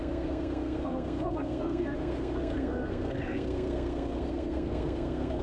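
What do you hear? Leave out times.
Off-road motorcycle engine running steadily under part throttle while riding.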